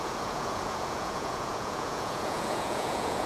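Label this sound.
stream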